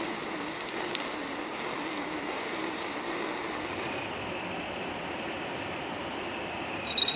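Crickets chirping in a rapid, steady pulse. Near the end a brief high beep comes in, followed by a sharp, loud chirp.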